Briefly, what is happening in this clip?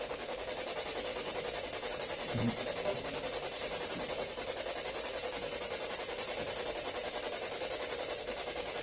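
Steady hiss of background noise with a faint even hum underneath.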